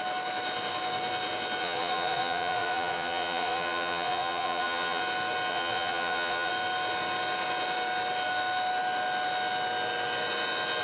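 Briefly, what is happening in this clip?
Helicopter in flight heard from inside the cabin: a steady rush of rotor and engine noise with a steady whine of several high tones over it.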